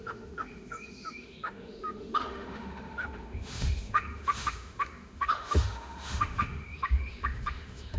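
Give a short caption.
Wild turkey gobblers gobbling again and again.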